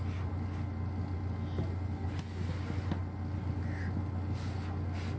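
Steady low hum, like a motor or fan running, with a few faint light taps over it.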